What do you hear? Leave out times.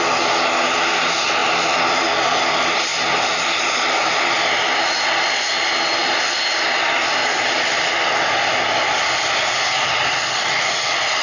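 Turboprop engines and propellers of an ATR 72-500 running at taxi power: a steady whine and propeller drone made of several fixed tones over a broad rush.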